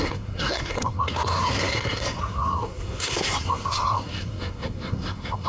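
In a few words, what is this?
digging tool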